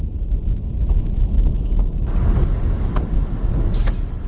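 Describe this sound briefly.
EMD GP9 diesel locomotive rolling along the track: a heavy, steady low rumble of engine and wheels with occasional sharp clanks.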